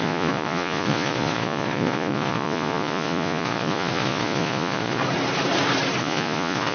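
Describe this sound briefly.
Open-water ambience: wind on the microphone and river water lapping, over a steady low engine drone from a passing vessel.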